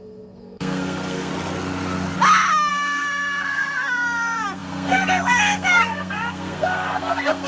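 A man gives a loud, high-pitched scream of about two seconds, two seconds in, that drops in pitch as it ends, then breaks into shorter shouts and laughter. A steady low hum runs underneath from the cut onward.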